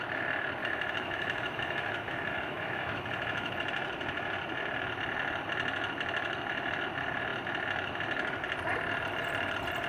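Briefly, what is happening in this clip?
Small bench drill press motor running steadily with a constant whine.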